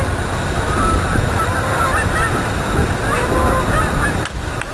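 A flock of geese honking, many short calls overlapping, over a steady low rumble. Two sharp clicks near the end.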